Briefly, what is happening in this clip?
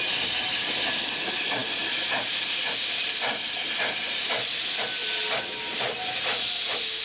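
Virginia & Truckee 4-4-0 steam locomotive Reno running past, its steam hissing steadily.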